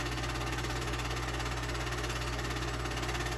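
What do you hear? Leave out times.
Film projector running: a steady, unchanging mechanical whir over a low hum.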